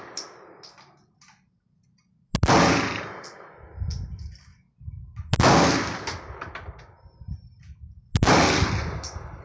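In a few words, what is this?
pistol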